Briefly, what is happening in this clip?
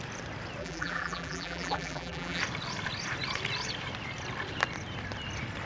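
Thick cow colostrum pouring from a steel bucket through a strainer into a metal pot, a soft steady trickle, with many short high chirps from small birds around it.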